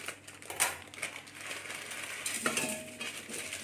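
Scissors snipping open a plastic Maggi noodle packet, with the wrapper crinkling and a sharp click about a second in.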